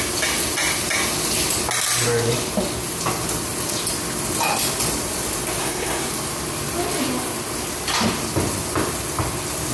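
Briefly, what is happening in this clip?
Food sizzling on a tabletop grill pan, with frequent clinks and clatter of metal tongs and utensils against the pan and plates.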